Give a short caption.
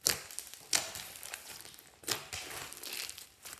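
Hands kneading and squeezing a large lump of glossy slime mixed with foam beads, giving an irregular run of wet, sticky crackles and clicks.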